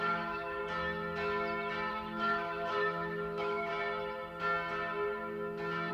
Noon bells at Domske namesti in Litomerice. A spring soundscape in the centre of a small historical town.
jiri lindovsky